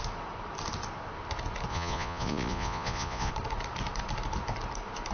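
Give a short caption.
Typing on a laptop keyboard: irregular runs of quick key clicks with brief pauses between them.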